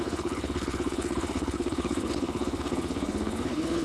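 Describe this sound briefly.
Dirt bike engine idling steadily close to the microphone, a fast even pulse.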